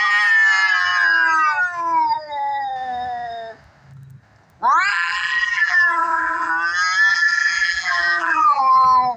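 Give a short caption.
Domestic cats yowling in a fight.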